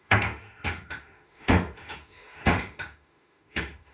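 Tall wardrobe doors with push-to-open catches being pressed shut by hand. They give a series of sharp knocks about a second apart, with a few lighter clicks in between.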